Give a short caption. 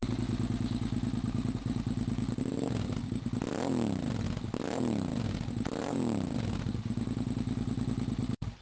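Suzuki SV650S 90-degree V-twin with carburettors, running through a Yoshimura R&D aftermarket slip-on exhaust. It idles between short throttle blips.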